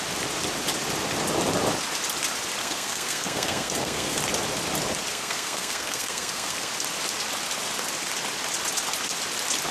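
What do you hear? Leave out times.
Steady rain pattering, full of fine drip-like ticks.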